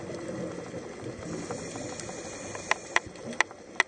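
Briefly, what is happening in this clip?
Scuba diver breathing through a regulator underwater.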